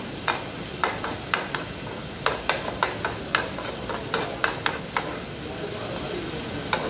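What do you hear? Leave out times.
A spoon scraping and knocking against a frying pan as egg and vegetables are stir-fried over a steady sizzle.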